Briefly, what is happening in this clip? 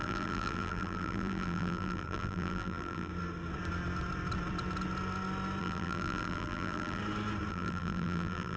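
Rally car engine heard from inside the cabin, driven hard on a special stage.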